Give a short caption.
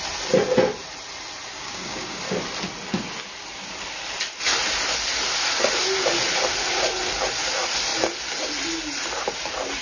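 Chicken and spice masala sizzling in an iron kadhai over a wood fire. A metal spatula scrapes and knocks against the pan again and again as it is stirred.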